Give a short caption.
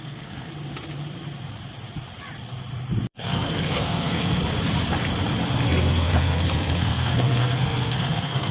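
Crickets chirring in a steady high-pitched chorus, with three brief dropouts, and a faint low rustle of handling underneath.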